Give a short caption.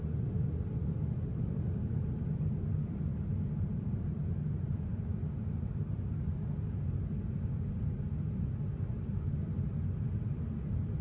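Steady low rumble of a Boeing 787-8 airliner heard from inside the cabin: engine and airflow noise, with no change in level.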